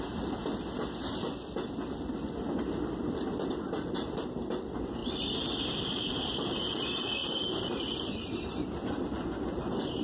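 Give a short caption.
R32 subway train passing on an elevated track, its wheels clacking rapidly and unevenly over the rail joints over a steady rumble.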